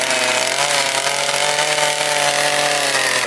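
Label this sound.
earth auger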